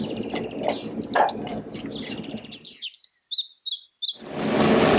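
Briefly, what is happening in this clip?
A pot of instant noodles in water bubbling on the stove: a steady hiss with many small crackles.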